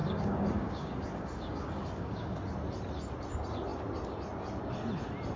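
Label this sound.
aircraft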